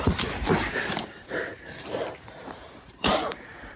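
A few sharp thuds, one just after the start and a louder one near the end, with faint scuffling on the forest floor between them during a struggle.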